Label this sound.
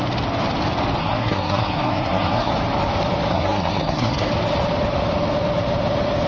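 tractor engine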